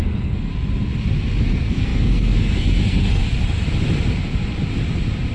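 Steady, loud wind rumble buffeting the microphone of a paramotor pilot's camera as he descends low in flight, with no clear engine note.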